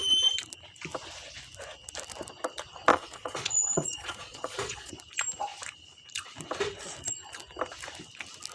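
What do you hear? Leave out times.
Close-miked eating sounds: wet chewing and lip smacking, with fingers squishing and mixing rice and dal on a steel plate in irregular short clicks and squelches. A steady high whine sits underneath.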